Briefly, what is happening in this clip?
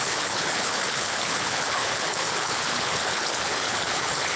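Steady rain falling on waterlogged ground and puddles: an even hiss with many small sharp drop ticks.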